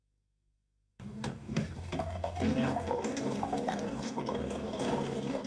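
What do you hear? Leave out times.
Water running from a water dispenser's tap into a drinking glass.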